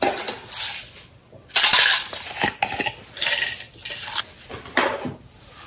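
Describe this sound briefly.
Small plastic containers clicking and clattering as they are handled, tapped and set down, with a few longer rattling stretches as beads, sequins and glitter are shaken out into a glass dish.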